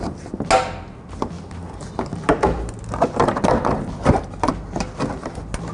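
Irregular clicks and plastic knocks as a body clip is pried out and the plastic undercarriage splash shield is worked loose and lowered, with one louder knock that rings briefly about half a second in.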